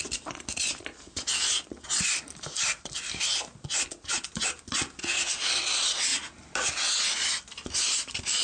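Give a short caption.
Close-miked mouth sounds of chewing soft whipped-cream cupcake: irregular soft rubbing strokes.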